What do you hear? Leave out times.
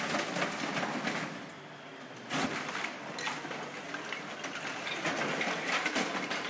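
Desk being crushed: a dense, continuous run of cracking and breaking.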